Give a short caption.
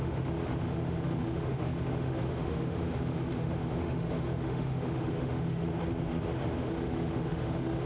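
Cabin noise inside an ATR 72-500 turboprop taxiing after landing. Its Pratt & Whitney PW127-series engines and propellers give a steady drone with several steady low tones.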